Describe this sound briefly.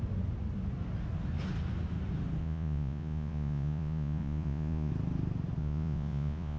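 Road traffic on a city street.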